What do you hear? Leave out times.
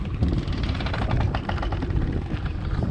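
A trawler's engine running at low speed as the boat comes into its slip, a steady low rumble with wind buffeting the microphone.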